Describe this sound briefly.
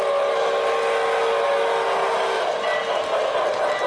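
O-gauge three-rail model trains rolling along the track with a steady running noise.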